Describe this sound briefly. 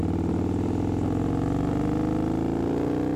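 Harley-Davidson V-Rod's liquid-cooled V-twin running loud through slash-cut mufflers with the baffles removed, pulling under acceleration. The engine note climbs, drops back at each gear change, and climbs again.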